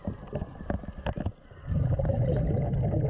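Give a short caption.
Underwater sound as heard in a GoPro housing.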